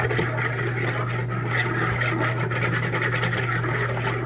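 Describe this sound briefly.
A metal fork stirring yeast, sugar and warm water in a mixing bowl, scraping quickly and continuously against the bottom of the bowl as the yeast is dissolved.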